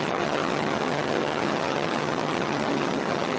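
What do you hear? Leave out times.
Rocket motors of surface-to-air missiles fired from a Pantsir-S1 air defence system, burning as two missiles climb away after launch: a loud, steady rushing noise.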